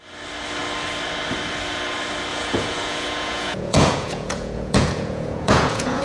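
A steady machine hum in a clay workshop, broken by three sharp knocks about four, five and nearly five and a half seconds in.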